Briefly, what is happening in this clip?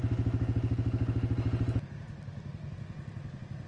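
ATV engines running.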